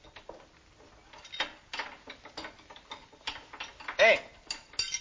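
Hand tools clicking and clinking against metal under a car, with a ratchet-like working rhythm of irregular sharp clicks and a louder ringing metal clank about three and a half seconds in.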